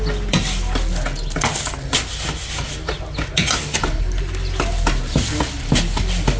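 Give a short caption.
Masonry work: irregular scrapes and sharp knocks as a pan of wet mortar and a trowel are handled against a concrete-block wall.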